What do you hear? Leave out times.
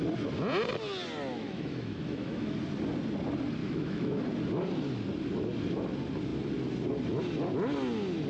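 Sport bike engines running during a group ride, the pitch rising and falling as they rev up and shift.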